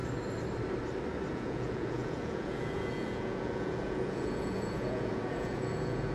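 Steady, fairly loud mechanical rumbling noise with a few faint steady tones running under it, easing off near the end.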